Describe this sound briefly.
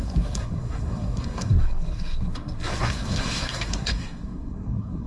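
Steady low drone of a fishing boat's motor while trolling slowly.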